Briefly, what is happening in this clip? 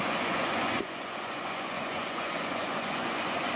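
A shallow, rocky mountain stream rushing and rippling over stones in a steady wash of water noise, its level changing abruptly a few times.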